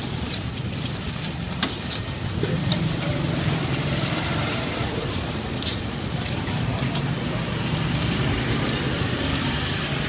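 Pieces of food deep-frying in a wok of oil, a steady sizzle, with a few sharp clicks as the metal tongs and wire strainer knock against the wok, over a low rumble.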